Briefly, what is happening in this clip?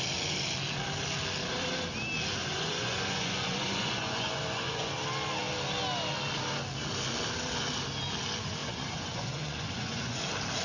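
Several demolition derby cars' engines revving hard together, their pitch rising and falling as drivers gun them, with a few dull impacts of cars ramming each other.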